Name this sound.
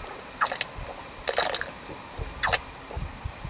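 cow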